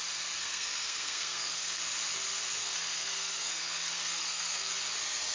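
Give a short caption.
Electric angle grinder with a flap disc starting up at once and running with a steady high whine while a multitool's saw blade is held to the disc.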